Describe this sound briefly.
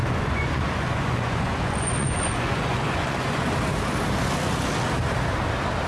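Road traffic.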